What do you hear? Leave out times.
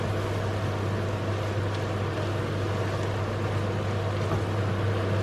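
Mince and chopped vegetables cooking in a cast iron casserole pot and being stirred with a wooden spoon, over a steady low hum.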